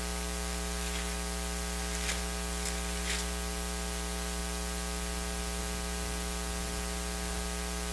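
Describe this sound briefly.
Steady electrical mains hum with a buzzy stack of overtones over faint hiss.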